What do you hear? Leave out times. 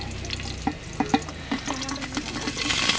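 A few light metal clinks from the steel bowl.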